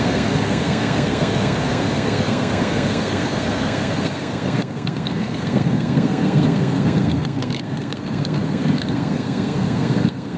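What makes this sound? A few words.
airplane engine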